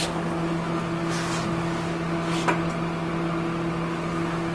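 Hissgruppen platform elevator humming steadily from its drive machinery: a constant low two-tone hum with a couple of faint clicks.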